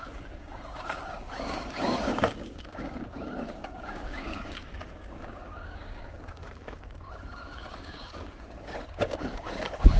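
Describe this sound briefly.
Brushless electric motor and drivetrain of a Traxxas Rustler 4x4 VXL RC stadium truck whining up and down in pitch as the throttle is worked.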